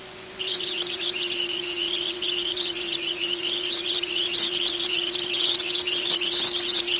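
Betacam video deck rewinding with its playback running: the tape's soundtrack comes through at high speed as dense, high fluttering chirps starting about half a second in. Under it sits a steady mid-pitched tone.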